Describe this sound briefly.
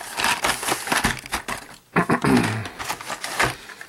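Hot Wheels blister cards being handled and shuffled: plastic blisters and cardboard backing cards rustling, crinkling and clicking against each other in irregular bursts.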